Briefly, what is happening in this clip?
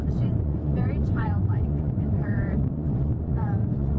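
Steady low drone of a car being driven, heard from inside the cabin.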